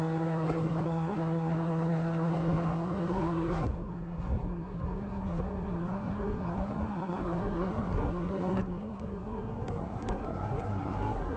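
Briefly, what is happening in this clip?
Nissan L28 straight-six engine heard from inside the car while driving, muffled.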